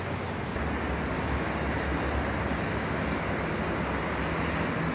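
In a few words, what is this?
road traffic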